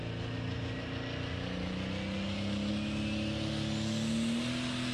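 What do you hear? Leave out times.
Modified International Harvester 1066 pulling tractor's diesel engine at full throttle under heavy load as it drags the sled down the track.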